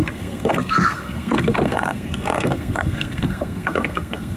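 Water lapping against a small boat's hull, with scattered light knocks and clicks. A single bird call sounds about a second in.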